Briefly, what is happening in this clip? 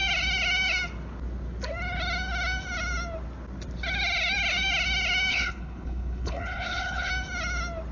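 Domestic cat chattering.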